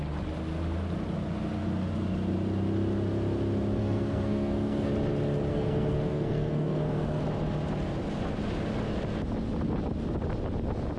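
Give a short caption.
Suzuki 25 hp tiller outboard opened up from low revs.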